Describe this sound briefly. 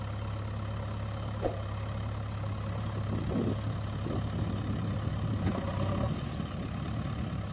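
Heavy truck engine idling steadily.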